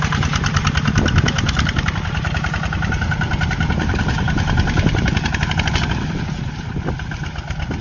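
Farm tractor's diesel engine running steadily under load while pulling a three-disc plough through soil, with a fast, even firing beat.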